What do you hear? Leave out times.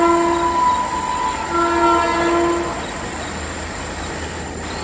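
Air horn of an approaching WAP-7 electric locomotive sounding a series of blasts.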